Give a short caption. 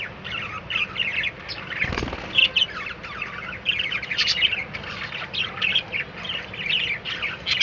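Budgerigars chirping: a continuous stream of short, high, rapid chirps in bursts, with a few soft low thumps.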